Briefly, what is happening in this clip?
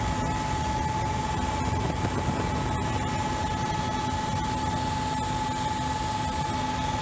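Mil Mi-35M attack helicopter in steady cruise flight, heard from on board: a constant turbine whine from its twin turboshaft engines over an even rushing of rotor and airflow noise.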